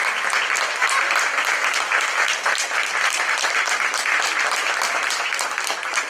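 Audience applauding steadily, with dense clapping that eases off slightly near the end.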